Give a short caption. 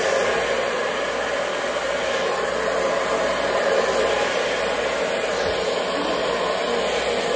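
Handheld hair dryer blowing steadily, used to push wet acrylic paint across the canvases in a Dutch pour.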